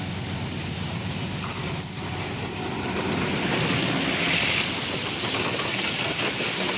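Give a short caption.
Diesel-hauled passenger train passing close by.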